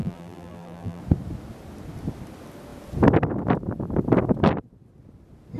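Wind buffeting a camera microphone: a low rumble with a few thumps, then a louder, harsher gusting passage a little past halfway that cuts off suddenly.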